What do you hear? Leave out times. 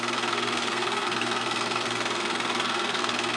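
A film projector running: a steady mechanical hum over an even hiss.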